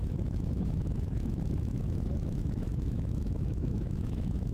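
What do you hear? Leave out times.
Fishing boat's engine running with a steady low rumble as the boat eases slowly forward.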